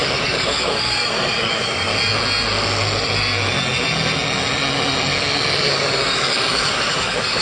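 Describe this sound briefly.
Electric rotary polisher with a foam buffing pad running against a freshly painted 2K urethane scooter body panel, its motor whine wavering as the pad is pressed and moved.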